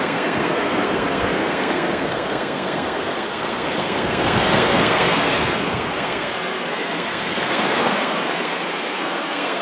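Surf washing onto a flat sandy beach: a continuous hiss of breaking waves that swells louder about halfway through and again a little later.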